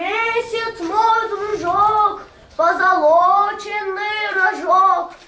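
A child singing solo in long drawn-out notes, in two phrases with a short break a little before the midpoint.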